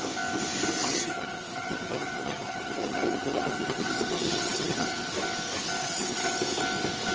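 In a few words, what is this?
train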